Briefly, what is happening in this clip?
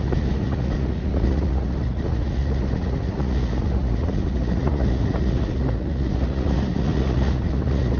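Steady low rumble of a moving vehicle driving on the road, heard from on board, with a faint steady high whine.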